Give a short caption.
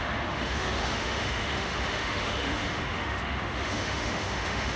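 Steady low rumble of airport apron noise, even and unbroken with no distinct events.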